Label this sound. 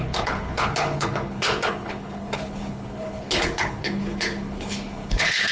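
metal frame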